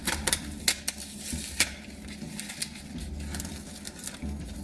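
Blue masking tape being peeled up off a model road surface, giving a run of irregular crackling ticks as it pulls away, busiest in the first two seconds.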